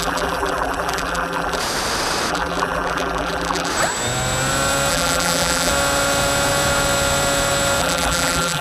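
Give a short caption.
Electric motor and propeller of an FX-61 Phantom flying wing, heard from the onboard camera.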